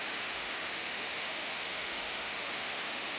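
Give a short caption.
Rain falling steadily, an even hiss.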